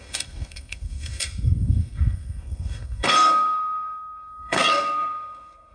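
A few metallic clicks of a pistol being handled, then two pistol shots about a second and a half apart. Each shot strikes a steel target, which rings on with a single lingering ding.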